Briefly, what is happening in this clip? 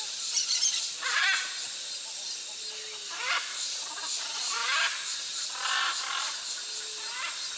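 Red-and-green macaws calling.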